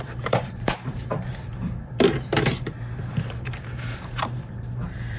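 A few sharp plastic clicks as an ink pad case is closed and set down on the work mat, then softer rustling of card stock being picked up and handled.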